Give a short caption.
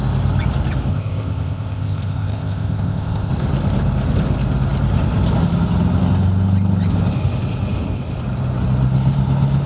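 Scania 164L 580's V8 diesel on a straight-through open exhaust, heard from inside the cab while the truck is driven, pulling hard and easing off several times with a deep, loud exhaust note.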